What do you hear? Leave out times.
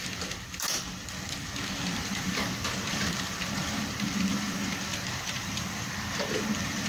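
Model freight train rolling along layout track: a faint steady hum with light ticking.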